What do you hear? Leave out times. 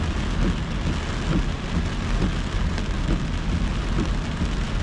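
Heavy rain pelting a moving car's roof and windshield, heard from inside the cabin over steady road and tyre noise.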